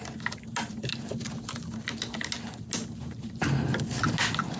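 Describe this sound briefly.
Irregular metal clicks and clacks of locking pliers (vice grips) struggling with a spring hose clamp on a rubber coolant hose.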